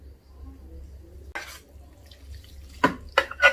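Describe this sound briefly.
A black bean sauce packet squeezed out over instant noodles in a pot, with faint clicks and rustles.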